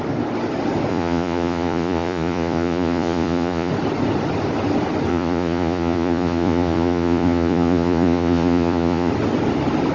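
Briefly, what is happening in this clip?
Steady rushing background noise with a faint low hum and no distinct events.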